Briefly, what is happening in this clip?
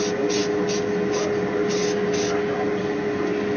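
Aerosol can of high-build filler primer spraying in short hissing bursts.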